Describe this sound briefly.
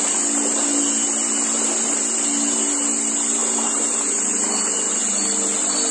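Small boat engine running steadily, a constant hum under a steady high-pitched hiss.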